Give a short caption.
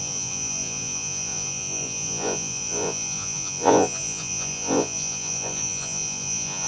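Steady chorus of night insects trilling.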